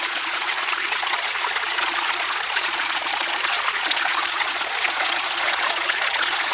Blatno, Czechia - Bílina
Walking towards the source of the Bilina river. Binaural recording, soundman, zoom H2n